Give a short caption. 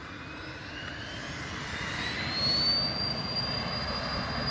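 Cirrus SF50 Vision Jet's single Williams FJ33 turbofan with a high whine that rises, holds, dips and climbs again.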